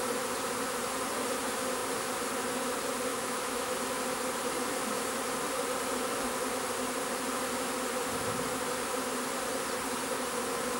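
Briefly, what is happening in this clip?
Honeybee swarm buzzing steadily, a dense hum of many bees flying around and crawling over a swarm trap as the swarm moves in.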